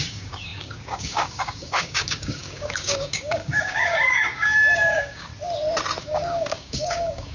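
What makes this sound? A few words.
rooster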